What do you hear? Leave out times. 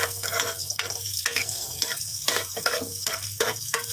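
Garlic and onions sizzling in hot oil in a large metal pot as they are sautéed, with a metal ladle scraping and knocking against the pot in rapid stirring strokes.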